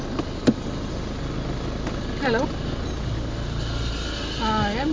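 Car engine running at low speed, a steady low rumble heard from inside the cabin, with a sharp click about half a second in.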